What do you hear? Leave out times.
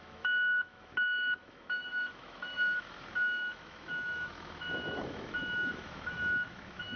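Volvo BL70 backhoe's 4.8 L diesel engine running.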